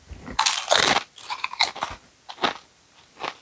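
Two people biting into tortilla chips loaded with guacamole: loud crunches about half a second in, then smaller, scattered crunches of chewing.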